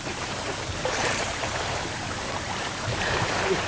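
Lake water lapping and splashing around an angler wading deep, with a hooked black bass splashing at the surface as it is drawn in. There are a few brief splashes, about a second in and again near three seconds.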